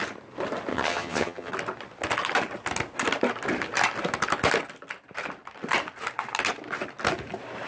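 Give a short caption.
Plastic toy packaging being cut and pulled apart: crinkling plastic with many quick clicks and snips.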